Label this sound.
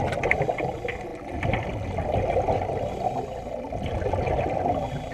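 water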